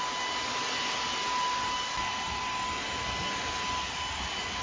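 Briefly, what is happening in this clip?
Electric paint sprayer running steadily while spraying marine metal primer: an even rush of air with a steady high whine.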